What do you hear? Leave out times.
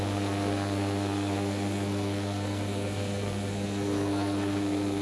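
Propeller airplane's engine drone heard inside the cabin in flight: a steady deep hum with several steady higher tones over it.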